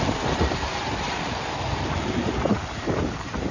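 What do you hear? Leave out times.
Dump truck unloading.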